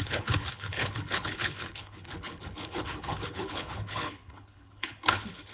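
Kitchen knife sawing through a crusty baguette sandwich on a wooden cutting board: rapid back-and-forth strokes with the crust crackling, stopping a little after three and a half seconds in. About four and a half seconds in, a single sharp knock as the knife is set down on the board.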